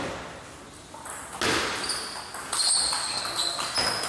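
Table tennis ball being served and rallied: sharp hollow clicks of the celluloid ball off rubber-faced rackets and the table, a handful of them about a second apart, the loudest about one and a half seconds in.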